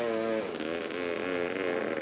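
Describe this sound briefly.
Small long-tail racing speedboat engines running flat out, the high engine note wavering in pitch.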